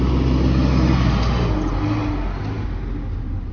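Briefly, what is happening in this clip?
A road vehicle passing by.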